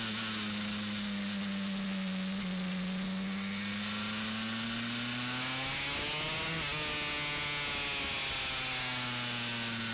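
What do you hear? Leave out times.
327cc two-stroke single-cylinder engine (a bored-out Honda TRX 250R motor) of a Honda CR race bike at speed on track. Its pitch sinks and climbs again over and over as the throttle is shut for corners and reopened on the exits, with a few sudden jumps in pitch at the gear changes.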